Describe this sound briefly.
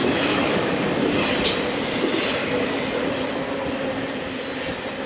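Intermodal freight train's container well cars rolling past at close range: steady wheel and rail noise.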